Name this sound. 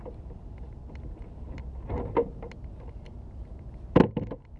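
kayak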